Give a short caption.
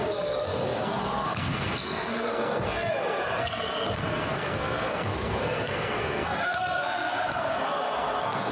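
A basketball bouncing on a hardwood gym floor during dunk attempts, with people's voices talking indistinctly.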